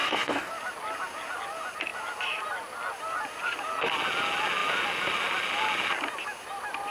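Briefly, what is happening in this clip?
Canada geese honking, many short calls overlapping and repeating throughout.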